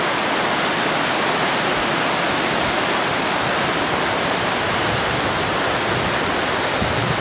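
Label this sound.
river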